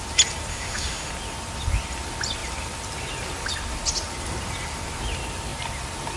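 Scattered short, high bird chips and chirps at irregular intervals over a low wind rumble, with one dull low thump about one and a half seconds in.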